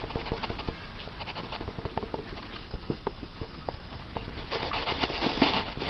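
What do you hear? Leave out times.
Scattered light footsteps and rustling on grass from a man and a German shepherd puppy moving about, with a few short, louder noisy stretches.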